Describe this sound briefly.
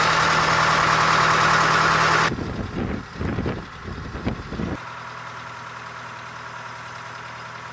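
Engines of heavy equipment running.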